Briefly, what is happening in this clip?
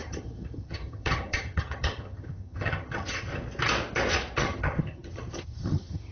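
Steel bolt and nut being tightened by hand tools to fasten a leg onto a Traeger Pro 575 pellet grill. Irregular metallic clicks, rattles and scrapes of tool, washers and bolt come in uneven clusters.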